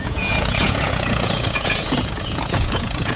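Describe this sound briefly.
Tractor engine idling with a steady low rumble, with a few light clicks over it.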